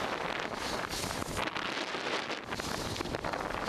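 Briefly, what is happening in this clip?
Loud, steady wind rushing over the microphone of a camera carried by a snowboarder riding downhill, mixed with the hiss and scrape of the snowboard on the snow, with two brief lulls.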